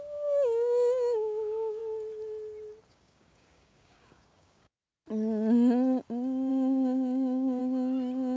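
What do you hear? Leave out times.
A woman's voice singing wordless phrases unaccompanied, sliding up into notes and holding them.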